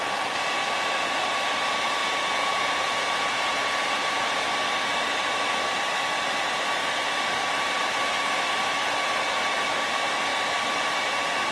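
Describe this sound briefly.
Revlon hair dryer running on high.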